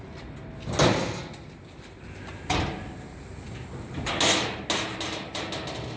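Steel lid of a roofing tar kettle being levered open by its handle: metal clanks and scrapes from the lid and its linkage, loudest about a second in, with a sharp click a little later and another loud clank around four seconds in.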